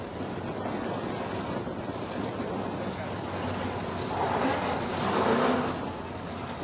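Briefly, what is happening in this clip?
Two drag-racing vehicles, a car and a pickup truck, idling at the starting line.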